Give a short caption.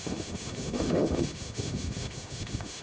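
Hand sanding with a sanding block over guide-coated primer on a Land Rover 109's aluminium body panel: repeated rubbing strokes of abrasive on the panel, blocking it back to show the low spots.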